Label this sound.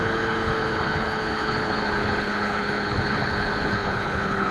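model airplane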